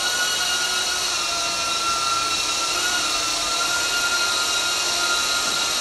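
Emax Babyhawk-R 112 mm micro brushless quadcopter hovering on a two-cell battery, its four motors and propellers giving a steady high-pitched whine with several held tones.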